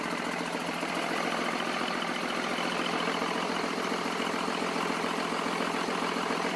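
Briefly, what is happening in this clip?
Cummins 6BT 5.9-litre inline-six turbodiesel with a VP44 injection pump running steadily, warm after about twenty minutes of running, with its cooling fan turning.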